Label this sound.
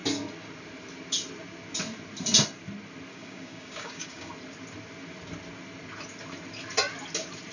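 cooking utensils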